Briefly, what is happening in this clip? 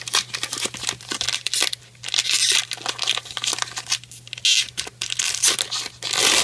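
Foil trading card pack wrapper being torn open and peeled back by hand.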